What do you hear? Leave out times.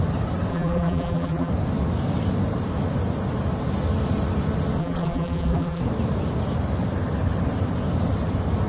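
Outdoor ambience: a steady wind rumble on the microphone with a faint high insect drone and a few short, high chirps scattered through.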